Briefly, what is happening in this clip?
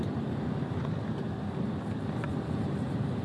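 Truck driving: steady engine and road rumble.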